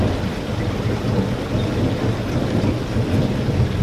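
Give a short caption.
Steady rain with low thunder rumbling.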